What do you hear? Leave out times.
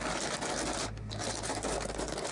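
Tissue paper crinkling and rustling as it is unwrapped from small toy pieces, with scattered sharp clicks from handling the pieces.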